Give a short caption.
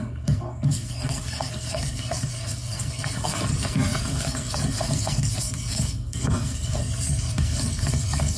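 Kitchen dishes and utensils clinking and knocking.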